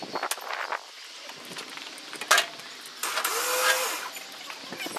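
Knocks and clanks from work at the steel bed of a car recovery truck while a car is loaded onto it. There is a sharp bang about two and a half seconds in, then about a second of rasping noise.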